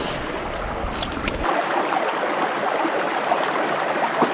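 Shallow woodland stream running over stones: a steady rush of flowing water.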